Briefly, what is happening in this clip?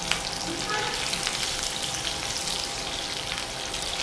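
Groundnut oil sizzling and crackling in a pan with cinnamon, cloves, cardamom and poppy seeds frying in it: the tempering stage of the spice paste.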